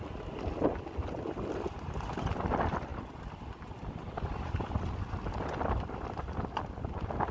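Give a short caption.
Car rolling slowly along a concrete runway: wind buffets the microphone over a steady low rumble of engine and tyres on the concrete slabs.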